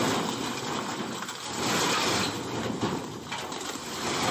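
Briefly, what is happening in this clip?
A load of large rubble stones sliding off a tipper lorry's raised bed, rumbling and clattering onto the ground. It comes in three surges.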